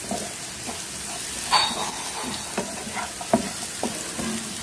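Cubes of elephant foot yam frying in oil in a pan, sizzling steadily, while a wooden spatula stirs them, with several sharp knocks of the spatula against the pan, the loudest about two seconds in.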